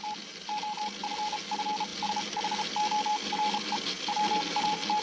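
Morse code beeps over a radio: a single mid-pitched tone keyed on and off in irregular short and long pulses, over steady radio hiss and a faint low hum.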